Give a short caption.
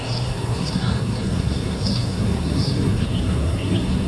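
Outdoor ambience with small birds chirping.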